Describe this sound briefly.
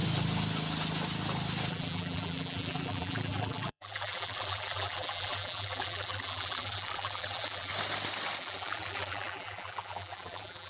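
Water gushing steadily from a pipe outlet onto the ground and running into an earth channel, over a low steady hum.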